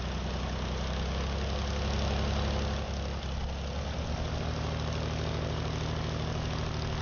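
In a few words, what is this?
airboat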